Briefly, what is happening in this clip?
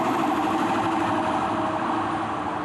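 Fire trucks responding with sirens and horns. First come long steady blasts of several tones over a running engine.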